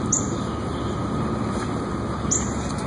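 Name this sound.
outdoor ambience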